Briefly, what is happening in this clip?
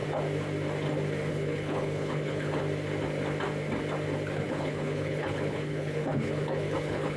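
Candy Smart Touch front-loading washing machine tumbling a load in water during a rapid wash.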